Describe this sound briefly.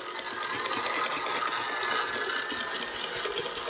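Electric stand mixer running, its flat beater churning cream cheese in a stainless steel bowl as icing sugar is added: a steady motor whir with fast, even ticking.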